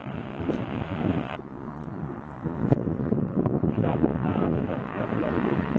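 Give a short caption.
Airbus BelugaXL's twin Rolls-Royce Trent 700 turbofans on landing approach. The jet noise swells to its loudest.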